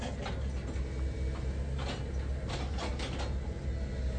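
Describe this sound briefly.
Heavy truck's diesel engine running steadily.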